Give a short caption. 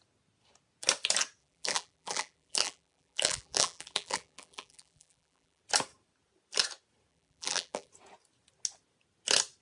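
Hands squeezing and pressing a large tub of glossy slime, making sharp pops and clicks as trapped air bursts. The pops come irregularly, some singly and some in quick runs.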